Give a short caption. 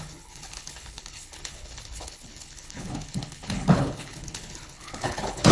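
Rice frying with a steady sizzle in a stainless steel pot while it is stirred and turned, the utensil scraping through the rice against the pot in short strokes.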